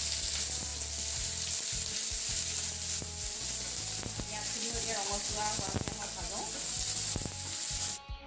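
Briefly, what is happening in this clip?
Freshly added sliced onions sizzling in hot oil in a nonstick kadai, stirred with a wooden spatula that clicks against the pan a few times.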